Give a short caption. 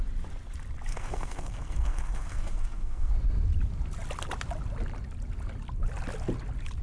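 Water and wind noise around a fishing kayak: a steady low rumble of wind on the microphone with several short splashes and knocks.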